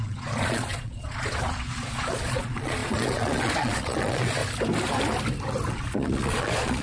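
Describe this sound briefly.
Muddy floodwater splashing and sloshing around a small plastic kayak, mixed with voices making brief wordless sounds.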